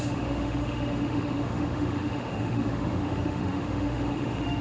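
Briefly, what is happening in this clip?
Steady hum and room noise behind a cafe counter.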